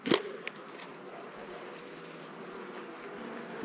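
Honeybees buzzing around an opened mini styrofoam mating nuc, the buzz growing stronger near the end over a steady outdoor hiss. A brief sharp sound comes about a third of a second in.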